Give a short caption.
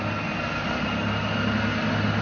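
1992 John Deere 544E wheel loader's diesel engine running, heard in several short takes that break off suddenly.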